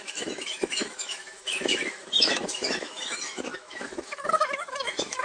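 Irregular small scratching and clicking as a soldering iron tip and fingers work over the pins of a USB port on a USB hub circuit board, resoldering a joint whose solder is coming loose.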